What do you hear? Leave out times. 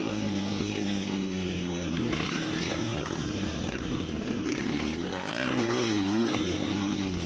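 Yamaha YFZ450 sport quad's single-cylinder four-stroke engine being ridden hard, revving up and backing off several times, its pitch climbing and dropping with the throttle.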